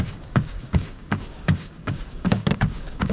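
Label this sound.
footsteps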